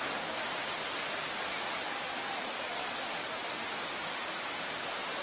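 Waterfall: water cascading down rock ledges in a steady rush of white noise.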